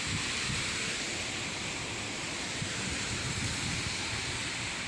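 Steady hiss of rain falling on a wet street.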